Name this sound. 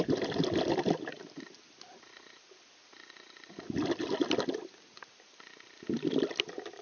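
underwater breathing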